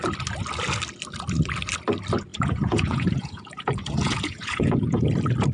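Wooden paddles dipping and pulling through sea water beside a small paddled boat: irregular splashing and trickling water with each stroke.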